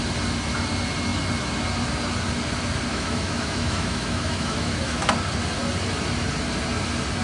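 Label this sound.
machine hum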